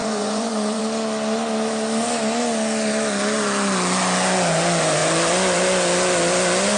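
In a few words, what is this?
diesel truck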